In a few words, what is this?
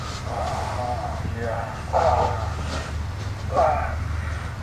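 moaning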